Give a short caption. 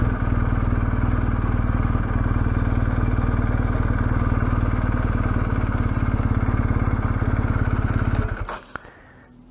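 Motorcycle engine running at low road speed, with wind noise on the rider-mounted microphone.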